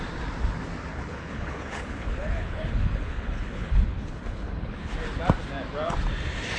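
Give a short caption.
Footsteps and rustling handling noise as an angler moves along a stony creek bank while playing a hooked trout, with scattered soft clicks.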